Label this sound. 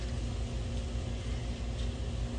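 connector handling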